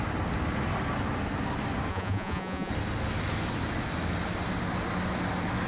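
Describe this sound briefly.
Dodge Grand Caravan minivan driving past with its engine running and tyres on pavement, over a steady wash of road traffic.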